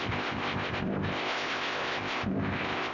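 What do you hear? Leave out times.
Wind buffeting the microphone on a moving Benelli motorcycle.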